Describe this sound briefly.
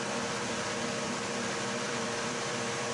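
Steady mechanical hum and hiss holding several steady tones, with no change throughout.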